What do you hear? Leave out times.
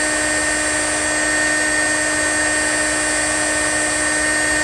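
Steady mechanical hum and whine: several fixed tones over a low, even rumble, unchanging throughout. The crimping of the terminal makes no distinct sound of its own.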